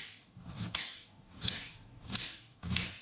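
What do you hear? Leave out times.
Steady sizzling hiss of food frying in hot oil in a pan.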